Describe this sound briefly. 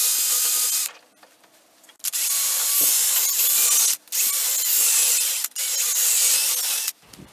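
Electric drill spinning a wire brush inside the eye of a rusty hammer head to scour out the rust.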